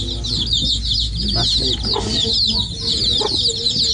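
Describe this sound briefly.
A dense chorus of small birds chirping.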